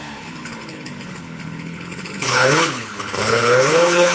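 120cc big-bore two-stroke Honda Elite scooter engine. It runs steadily at first, then from about halfway through it revs hard several times, its pitch rising and dropping, as the scooter pulls away on its new clutch.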